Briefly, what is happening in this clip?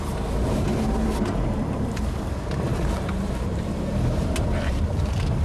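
Car heard from inside the cabin while driving slowly along an unpaved lane.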